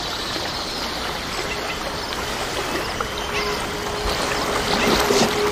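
Lake water lapping and gently splashing around a swimmer. A faint steady hum starts about one and a half seconds in.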